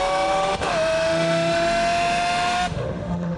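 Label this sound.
car exhaust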